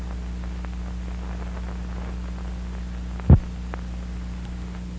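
Steady low electrical hum, with one sharp thump a little past halfway through.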